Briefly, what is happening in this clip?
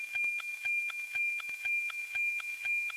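NOAA-19 weather satellite's analogue APT image signal, received on an RTL-SDR and FM-demodulated.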